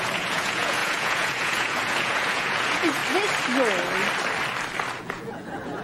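Studio audience laughing, a dense wash of many voices that dies away about five seconds in.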